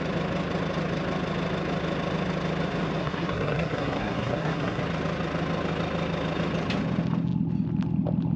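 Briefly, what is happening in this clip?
Engine running steadily with a low hum and a broad hiss over it.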